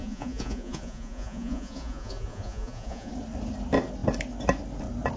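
A few sharp clicks and knocks of a serving spoon against a pot while chicken korma is spread over a layer of boiled rice, the loudest cluster about three and a half to five seconds in, over a faint steady hum.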